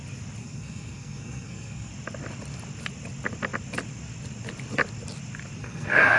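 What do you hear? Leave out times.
A camp knife cutting along a channel catfish's spine, with faint clicks and scrapes of the blade.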